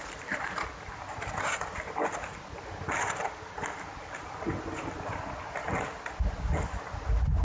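Rustling and flapping of a chula kite's fabric as it is handled and launched, with scattered sharp clicks, the clearest about three and six seconds in. A low buffeting rumble comes near the end.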